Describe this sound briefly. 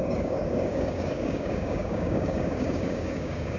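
Freight train cars loaded with open-top containers rolling past at close range: a steady rumble and clatter of steel wheels over the rail joints, going on without a break.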